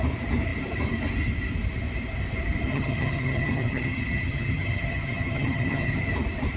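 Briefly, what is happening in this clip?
Rhein-Ruhr-Express (RRX) Siemens Desiro HC double-deck electric train passing through the station without stopping: a steady low rumble of wheels on track with a few faint clicks.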